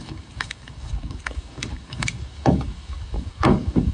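Scattered light clicks and taps of metal channel-lock pliers and a drywall screw being handled while the screw is worked in a butane cartridge's check valve, with one sharper click near the end.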